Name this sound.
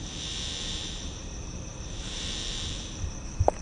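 streetlight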